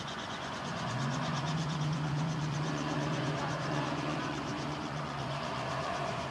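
Small helicopter running on the ground with its main rotor turning, heard from afar as a steady drone with a fast, even pulsing. A low droning tone swells about half a second in and fades near the end.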